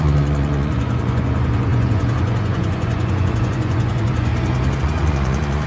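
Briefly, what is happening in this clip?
An engine running steadily.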